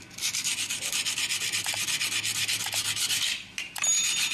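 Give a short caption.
A small piece of sandpaper rubbed rapidly back and forth by hand along the edge of a sewing machine's sheet-metal face plate.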